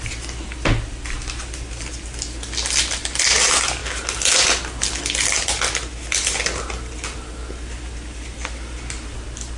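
Silver foil wrapper of an Upper Deck hockey card pack crinkling as it is torn open and crumpled, a burst of rustling about two and a half to six and a half seconds in. A single knock about half a second in.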